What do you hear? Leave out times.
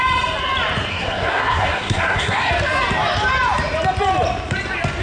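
Basketball game sounds: players and people courtside calling out, over a basketball bouncing on a hardwood court.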